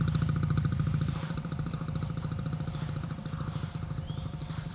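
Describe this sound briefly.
Child's mini motorcycle engine running steadily as it is ridden across the grass.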